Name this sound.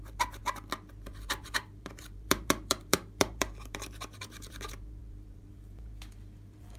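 eyeshadow scraping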